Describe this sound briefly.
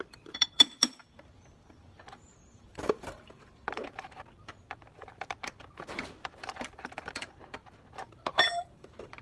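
Hand tools working the fairing bolts on a motorcycle: scattered clicks and handling knocks.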